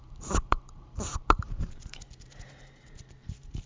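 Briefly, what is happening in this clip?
Fast ASMR mouth sounds made right at a microphone, hands cupped around it.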